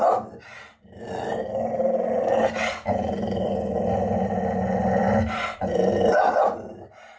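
English bull terrier barking briefly, then growling in one long low rumble for about four seconds, then a quick double bark about six seconds in and a single bark near eight seconds. This is alert, protective barking at a noise outside the window.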